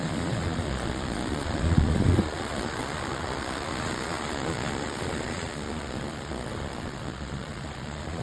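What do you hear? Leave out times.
Heavy ocean surf breaking against a rock, a continuous rush of sea noise with wind buffeting the microphone.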